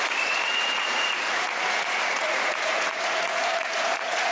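Audience applauding steadily, a dense patter of many hands clapping, with a few long steady tones ringing over it.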